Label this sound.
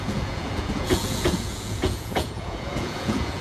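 diesel train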